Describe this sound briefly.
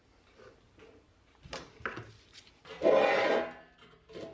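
A rusty pressed-steel toy truck body being handled and shifted on a workbench: a sharp click, a few light knocks.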